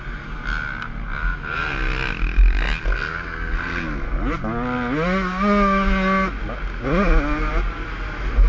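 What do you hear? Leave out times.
Motocross dirt bike engine revving hard and dropping back again and again as the rider works through the gears.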